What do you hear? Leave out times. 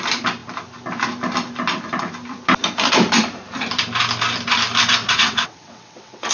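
Hand-assembly clatter: irregular clicks, rattles and knocks of a screwdriver and spanner working small screws and nuts, while a metal bracket and a halogen floodlight are handled and fitted onto an aluminium frame.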